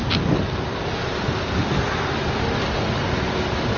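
Power liftgate of a 2018 Jeep Grand Cherokee lowering under its electric motor: a faint, steady motor hum, with a short tick just after the start.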